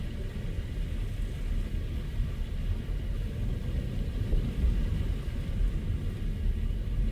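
Car being driven at a steady pace: a steady low rumble of engine and tyre noise.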